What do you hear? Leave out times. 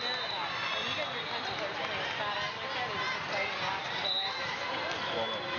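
Steady din of a large hall full of volleyball courts: many voices chattering and calling, with balls struck and bouncing on the hard floor. Short, high referee whistle blasts cut through several times.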